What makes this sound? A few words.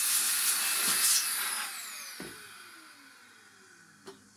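dust blower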